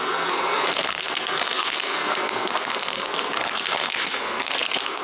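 Bubble wrap and a clear plastic bag crinkling and crackling as they are pulled open by hand to unwrap a small circuit board. It is a dense patter of crackles, heaviest about half a second in and again near the end.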